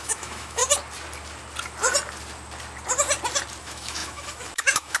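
Day-old pygmy goat kids bleating: several short, high calls about a second apart, some rising in pitch. A few sharp clicks near the end.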